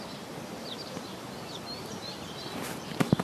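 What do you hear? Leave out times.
Footsteps on a gravelly dirt track.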